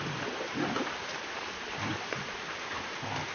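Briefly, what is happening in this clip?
Shallow creek water running over rock, a steady rushing hiss, with small irregular splashes from dogs wading through it.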